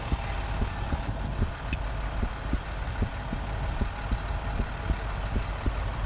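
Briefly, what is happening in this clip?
A large truck engine idling steadily: an even low rumble with faint steady tones above it.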